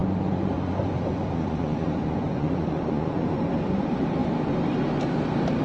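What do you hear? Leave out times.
Steady engine and road noise of a car being driven. The engine's low hum shifts in pitch a few times as the speed changes.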